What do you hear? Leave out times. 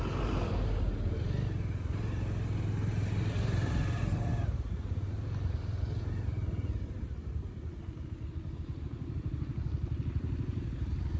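Motorcycle engine running steadily at low speed.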